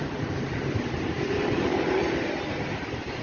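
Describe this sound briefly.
Steady low background rumble, motor-like, rising and falling a little.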